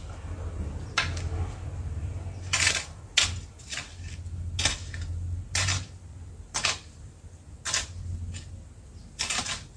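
Hand hoe chopping into garden soil: short, sharp strikes roughly once a second at an uneven pace, a few coming in quick pairs.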